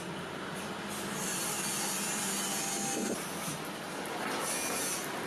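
Paintbrush bristles scrubbing and dabbing thick paint into the deep carvings of a mirror frame, a scratchy rasp in several strokes, with a brief louder scrape about three seconds in.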